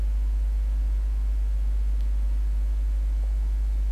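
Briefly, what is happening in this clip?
Steady low electrical hum, like mains hum picked up by the recording, with no other sound over it.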